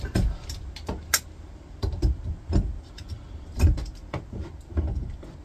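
Irregular clunks, clicks and knocks as a microwave-oven transformer and metal tools are handled and set down on a bench vise, a few with a dull low thud under them.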